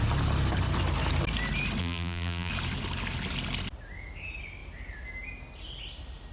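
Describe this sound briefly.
Water pouring from a pipe into a concrete trough, splashing steadily.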